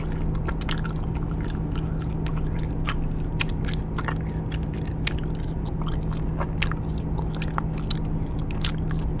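Close-miked gum chewing: a mouthful of Big League Chew shredded bubble gum being chewed and smacked, giving quick, irregular wet clicks and smacks. Near the end there is a brief hum of the voice.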